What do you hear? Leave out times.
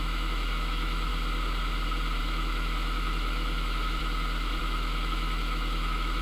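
Narrowboat's inboard engine running steadily at cruising speed, a constant low hum with no change in pitch.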